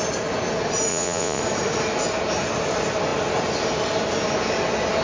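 Covered grain hopper cars of a freight train rolling past, giving a steady rumble of steel wheels on rail. Thin high-pitched wheel squeals come and go over it.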